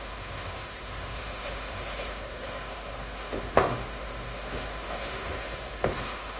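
Raw chicken pieces sizzling as they fry in onion-tomato masala in a metal pot, stirred with a wooden spatula. The spatula knocks sharply against the pot about three and a half seconds in and twice near the end.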